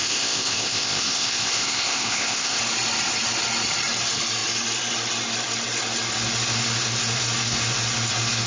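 DeWalt heat gun blowing and a right-angle drill turning a flour-sifter drum roaster loaded with coffee beans: a steady whirring hiss over a low hum, the hum growing stronger about six seconds in.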